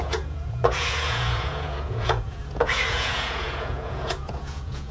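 A wet clear traction-grip sheet being smoothed onto a board's deck by hand in overlapping strokes: a soft rubbing, broken by short pauses between strokes, over a faint low hum.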